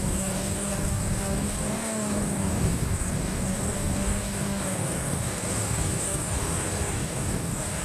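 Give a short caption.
DJI Phantom quadcopter's motors and propellers buzzing in flight, heard from the camera slung beneath it. The pitch drifts up and down as the motor speeds change while it manoeuvres, with wind noise on the microphone.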